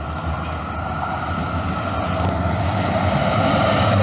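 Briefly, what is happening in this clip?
Calgary Transit CTrain light-rail trains running past a station platform.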